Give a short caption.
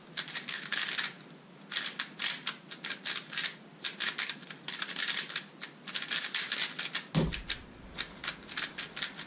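Rapid clicking of a Thunderclap v3 M magnetic 3x3 speedcube being turned. The clicks come in fast flurries with short pauses between them, and there are a few low thumps.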